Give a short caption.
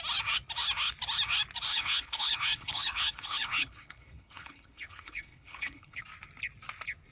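Rapidly pulsed animal calls.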